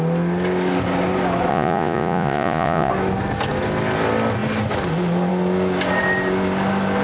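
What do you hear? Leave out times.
Mitsubishi Lancer Evolution IX's turbocharged 2.0-litre four-cylinder engine heard from inside the cabin under hard driving, the revs climbing, holding and dropping again several times. Three short, high chirps are heard along the way.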